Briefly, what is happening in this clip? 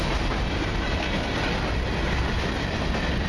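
A long freight train's cars rolling past, wheels clattering steadily on the rails.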